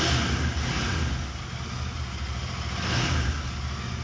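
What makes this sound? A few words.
motorcycle engine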